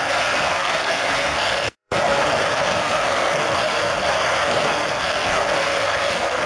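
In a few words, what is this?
crowd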